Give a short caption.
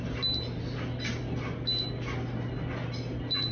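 Electric pressure cooker's control panel beeping at button presses while the beef pressure-cook setting is chosen.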